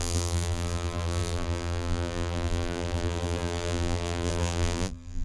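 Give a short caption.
Freight trains passing close by.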